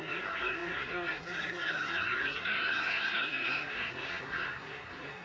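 A flock of birds calling over one another in a dense chatter of short squawks, thinning out and fading about five seconds in.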